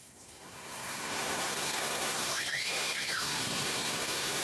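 Anar (flowerpot) firework fountain spraying sparks with a loud, steady rushing hiss that builds over the first second and a half and then holds.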